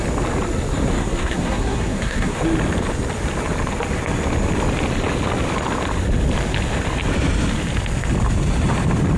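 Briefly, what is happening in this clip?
Wind noise on a bicycle-mounted camera's microphone as the bike rolls along a rough dirt track, with scattered small clicks and rattles from the tyres and frame over bumps.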